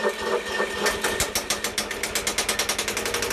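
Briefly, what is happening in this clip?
Lombardini 6LD 325 single-cylinder air-cooled diesel, a Hispanomotor-built LDA 520 driving a water pump, cold-started on its electric starter motor. The starter has a broken solenoid, so a tool is held across its terminal.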